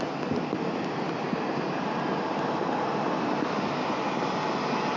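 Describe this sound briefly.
Jet airliner engines heard at a distance as a steady rushing noise.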